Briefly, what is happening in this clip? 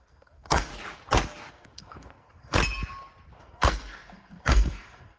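Gunshots in a 3-gun course of fire.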